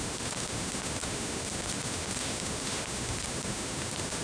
Freixiosa, Miranda do Douro, Portugal. Mapa Sonoro do Rio Douro. Douro River Sound Map
Portugal, February 2014